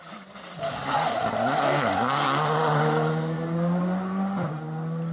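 Rally car engine revving hard as the car brakes into a bend and accelerates out. The pitch dips and then climbs through gear changes, loudest about two and a half seconds in, then eases as the car pulls away.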